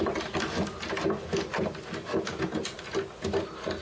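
Irregular light clicks and knocks, several a second, from a wooden garden trebuchet as its throwing arm and counterweight swing and settle just after a throw.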